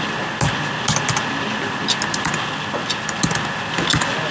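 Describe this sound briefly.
Typing on a computer keyboard: irregular keystroke clicks at an uneven pace, with a few sharper, louder strokes among them.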